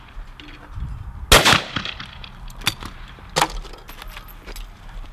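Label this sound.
shotgun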